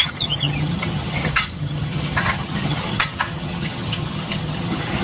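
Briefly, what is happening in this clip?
Clicks, scrapes and clinks of copper tubing, a clear plastic tube and steel parts being handled and fitted together by hand.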